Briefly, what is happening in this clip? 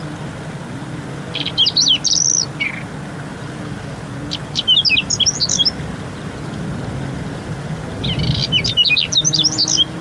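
Whinchat singing.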